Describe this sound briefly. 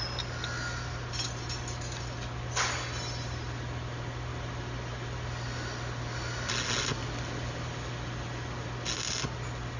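Arc welding on a broken axle shaft.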